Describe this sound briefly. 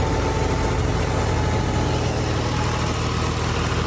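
Tractor engine driving a wheat thresher, a loud steady drone.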